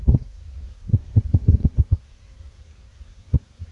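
A series of low, dull thumps: one just after the start, a quick run of about seven in the middle, and a single one near the end.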